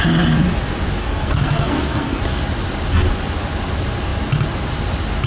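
Computer mouse buttons clicking: quick double-clicks and triple-clicks, a cluster about one and a half seconds in and two more pairs near the end, with a soft low hum-like sound just after the start.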